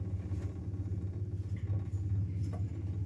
Sound effects > Other mechanisms, engines, machines
Old Elevator
Old soviet elevator that still works. Recorded with Redmi Note 12S. 00:00 - closing doors 00:06 - pressing button (single) 00:11 - pressing button and start moving 00:36 - stopping
door, open, horror, rusty, reverb, lift, elevator, close, soviet